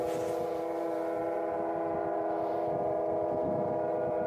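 The ship's horn of the BC Ferries vessel Northern Expedition sounds one long, steady blast, then cuts off near the end.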